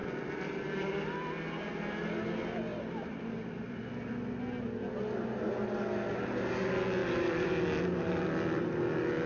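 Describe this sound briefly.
Engines of a pack of small stock cars racing around a paved short oval, their pitch rising and falling as they accelerate and pass.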